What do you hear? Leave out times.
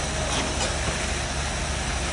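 Concrete boom pump's diesel engine running steadily as concrete is pumped through the boom hose.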